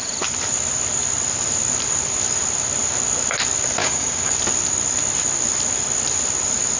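Insects droning steadily at a high pitch, with a couple of brief clicks near the middle.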